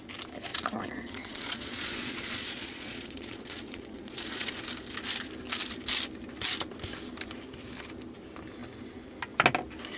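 Clear plastic cover film on a diamond painting canvas crinkling and rustling as hands press and smooth it flat. There is a longer, denser rustle about one and a half seconds in, and scattered crackles elsewhere.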